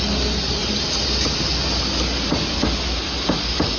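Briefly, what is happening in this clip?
Steady low rumbling hiss of a gas burner flame on a small LPG cylinder.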